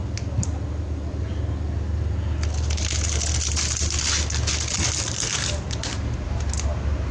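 Thin clear plastic wrapper crinkling in the hands, a dense crackle with many small clicks starting about three seconds in and lasting about three seconds. Lighter scattered clicks come before and after, over a steady low hum.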